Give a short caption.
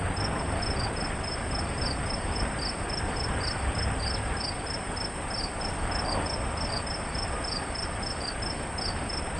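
Insect chirping: a steady, even run of high-pitched pulses, over a low background rumble.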